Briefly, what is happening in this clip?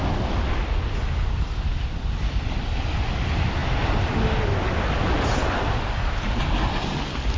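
Sea waves washing onto the beach, with wind buffeting the microphone as a steady low rumble.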